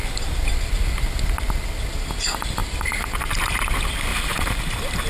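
Water sloshing and lapping against a camera sitting at the waterline beside a boat's hull, a steady low rumble. Around two and a half to three and a half seconds in comes a run of small clicks, with a single louder knock about a second later.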